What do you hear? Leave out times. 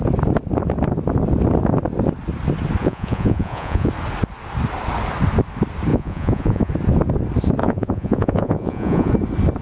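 Twin-engine jet airliner climbing out and passing overhead just after takeoff, its engines running loud.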